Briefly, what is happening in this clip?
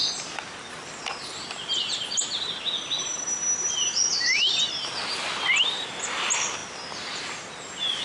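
Small forest birds chirping and calling, many short high chirps close together.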